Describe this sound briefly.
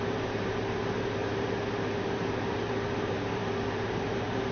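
Steady room noise: an even hiss with one unchanging hum, like a fan or air conditioner running, and no other sound standing out.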